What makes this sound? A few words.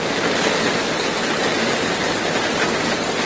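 rain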